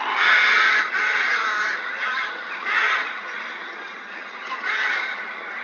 Lubomirski Palace, Przemyśl, Poland - (108) Birds in the park around Lubomirski Palace
Binaural recording of evening birds gathering in Lubomirski's Palace gardens.
Recorded with Soundman OKM + Sony D100